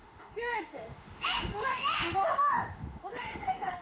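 Small children's voices: high-pitched talking and calling out, loudest between about one and a half and three seconds in.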